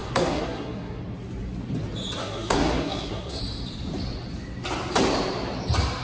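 Doubles squash rally: a series of sharp cracks of the ball struck by rackets and hitting the court walls, each with a short echo, irregularly spaced and several coming close together near the end, with a few short high squeaks of shoes on the wooden floor.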